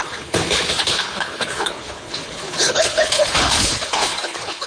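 People laughing and snickering, with scattered knocks and scuffs from the handheld camera being swung down to the floor.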